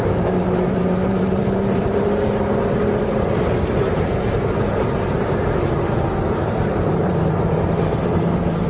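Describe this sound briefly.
Porsche race car's engine running on track under part throttle, heard from inside the car over heavy wind and road noise.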